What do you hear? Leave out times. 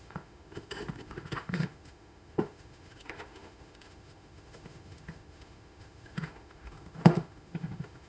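Irregular clicks, taps and metal knocks of a screwdriver and small metal parts as the bell ringer and other pieces are taken off a vintage crank telephone's metal base plate.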